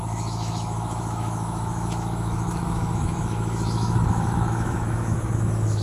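A motor running with a steady low hum, growing slowly louder.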